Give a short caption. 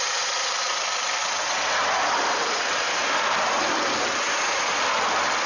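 Opel Astra G's Ecotec Z14XEP 1.4-litre twinport four-cylinder petrol engine running steadily at idle, heard close up in the open engine bay.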